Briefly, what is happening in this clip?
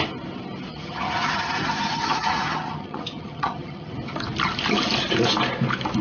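Water sloshing, splashing and dripping in a small plastic tub as a hand swishes and squeezes a part being washed in warm water.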